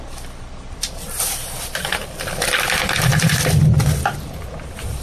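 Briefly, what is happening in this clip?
Pumice stones being poured from a plastic bag into a plastic mesh net.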